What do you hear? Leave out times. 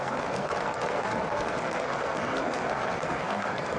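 Large hall audience laughing and applauding.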